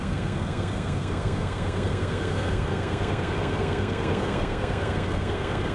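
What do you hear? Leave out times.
Claas Lexion 8900 combine harvester running under load while harvesting barley.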